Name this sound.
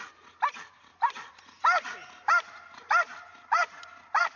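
dog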